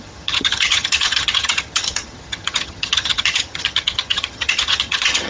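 Fast typing on a computer keyboard, a quick uneven run of key clicks starting just under half a second in and going on until just before the end.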